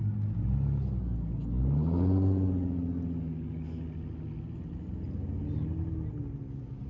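Engines of American cars, a Dodge Magnum and Chrysler 300s, rumbling as they drive slowly past one after another. One engine revs up with a sharp rise in pitch about one to two seconds in, and another brief rise comes near the end.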